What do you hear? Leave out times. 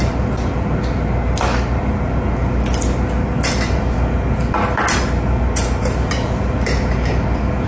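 Spoons and chopsticks clinking against metal and ceramic bowls while eating, a few sharp clinks.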